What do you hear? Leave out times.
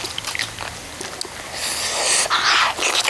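Shallow muddy water splashing and sloshing as someone wades through it: a run of irregular splashes.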